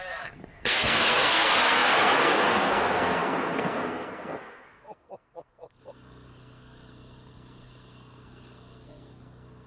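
High-power rocket motor, M-class, igniting about half a second in with a sudden loud roar of exhaust that fades away over about four seconds as the rocket climbs out of earshot.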